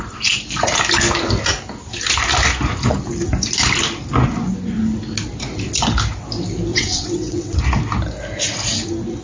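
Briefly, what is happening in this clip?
A hand squeezing and kneading lemon and lime pieces under water in a plastic bowl: faint sloshing with a few short, sharper splashes.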